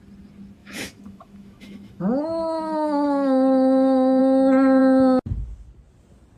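Frightened cat with arched back and puffed tail giving one long, steady defensive yowl. It rises in pitch as it starts about two seconds in, holds, and is cut off abruptly a little after five seconds. A short breathy puff comes about a second in.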